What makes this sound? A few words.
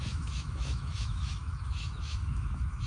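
animal call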